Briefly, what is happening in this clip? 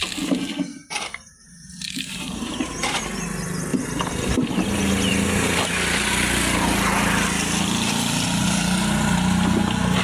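Rain falling steadily.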